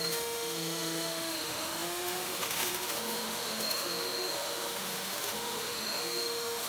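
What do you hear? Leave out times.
Bagless upright vacuum cleaner running on carpet, its motor pitch dipping and rising over and over, with several bursts of crunching and crackling as lint and small debris are sucked up.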